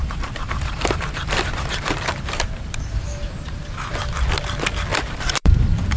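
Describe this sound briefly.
A knife cutting into a stingray's flesh and hands working in the cut, on dry palm fronds: runs of quick wet clicks and crackles over a steady low rumble.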